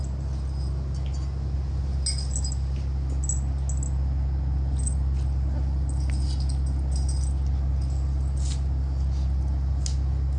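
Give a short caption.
Young puppies eating dry kibble from a metal bowl: scattered light clicks and crunches of pellets against the metal and in their mouths, over a steady low hum.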